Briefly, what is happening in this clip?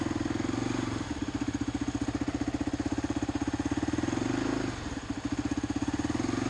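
Quad (ATV) engine running under way.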